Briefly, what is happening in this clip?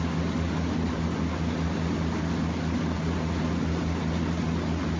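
Plastic film pre-washer machine running, a steady low machine hum with a noisy wash over it.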